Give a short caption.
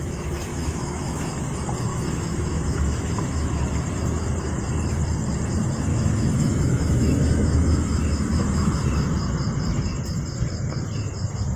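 Crickets chirping in steady, rapid pulsing trills at two high pitches at once.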